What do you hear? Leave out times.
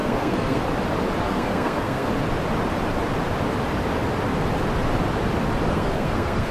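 Wind blowing on a GoPro's microphone over the wash of distant surf.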